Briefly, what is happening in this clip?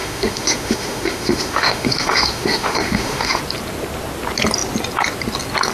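Close-miked chewing of soft steamed rice cakes (jangijitteok, leavened with rice wine, with a sweet red bean filling): a run of small mouth clicks and smacks.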